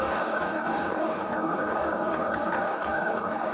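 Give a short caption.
A 7¼-inch gauge live steam model of a German Class 23 locomotive running, heard up close beside its cylinder and running gear: a steady mechanical clatter and hum with a few faint clicks and no break.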